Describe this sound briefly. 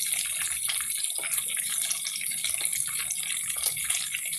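Hot oil sizzling steadily around pieces of bluefish shallow-frying in a pot.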